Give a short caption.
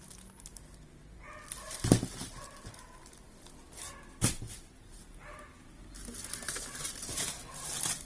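Plastic packaging bags crinkling and rustling in irregular bursts as the wrapped accessories are lifted out of a top-loading washing machine's drum, with a few sharp knocks and clicks.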